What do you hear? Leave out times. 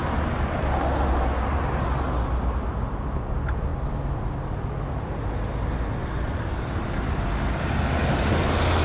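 Road traffic passing close by.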